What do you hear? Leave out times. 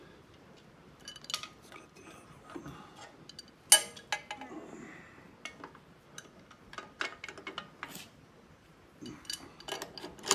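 Steel hand wrenches clinking and clicking against the steel nuts, bolts and bracket of a hydraulic thumb mount as the bolts are tightened down. The clicks and clanks come in irregular clusters of quick strokes.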